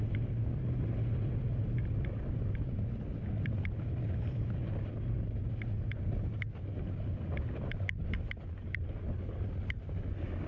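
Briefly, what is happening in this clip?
Snowboard base sliding over packed snow, with wind on the action camera's microphone: a steady low rumble.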